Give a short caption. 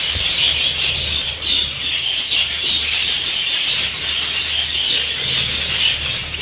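A flock of budgerigars chattering and chirping without a break while they feed.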